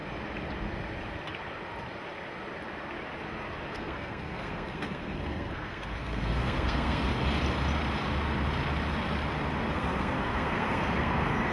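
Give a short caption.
Outdoor ambience beside an elevated metro line: a steady wash of traffic and train noise that shifts several times.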